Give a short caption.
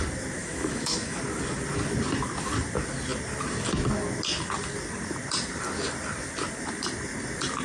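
Metal spoon clinking and scraping in a bowl of chatpate, a spicy puffed-rice snack, along with close-up chewing of the crunchy mix.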